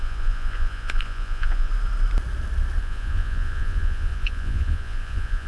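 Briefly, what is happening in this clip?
Muffled wind and water noise from a Hobie Tandem Island sailing kayak under way, with a steady low rumble and scattered small clicks and knocks from the boat.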